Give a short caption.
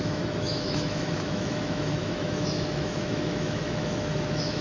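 Montreux-Oberland Bernois metre-gauge electric train running at the platform.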